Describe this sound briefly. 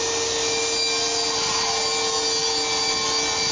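DeWalt DCS7485 cordless table saw running with a steady whine while ripping through 18 mm sheet stock.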